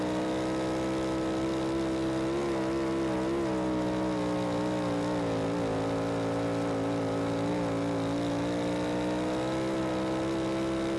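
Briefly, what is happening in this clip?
Onboard sound of a 358 sprint car's V8 engine: a low idling rumble.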